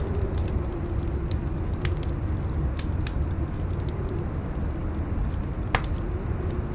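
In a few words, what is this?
campfire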